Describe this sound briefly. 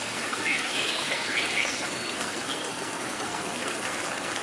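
Steady hiss of background noise, even throughout, with a few faint short high chirps now and then.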